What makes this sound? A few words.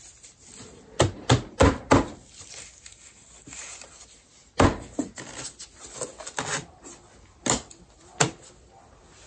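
motorcycle parts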